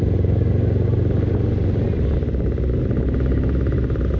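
Yamaha sport motorcycle's engine running at low speed in slow traffic among other motorcycles, heard from the rider's seat. A fast, even ticking joins about halfway through.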